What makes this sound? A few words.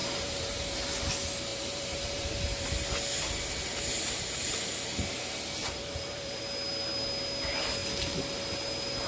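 vacuum hose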